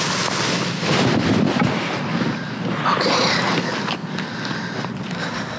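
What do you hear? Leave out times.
Trash being rummaged through: continuous rustling and crackling with scattered knocks and clatters of loose debris.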